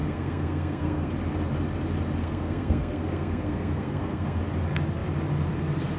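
Steady low background rumble with a few faint clicks and a short knock about two and a half seconds in.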